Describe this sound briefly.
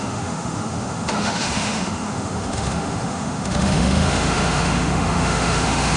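Small gasoline engine of a crack-sealant melter kettle running steadily.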